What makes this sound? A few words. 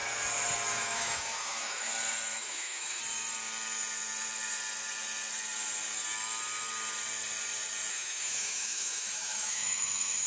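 power tool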